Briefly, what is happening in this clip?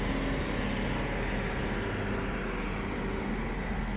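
Northern diesel multiple unit, a Class 150 Sprinter coupled to a Class 156, pulling out of the platform under power with a steady diesel engine drone.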